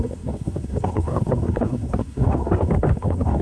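Wind buffeting the microphone: an uneven rumbling rush that rises and falls in gusts, with many short crackling spikes.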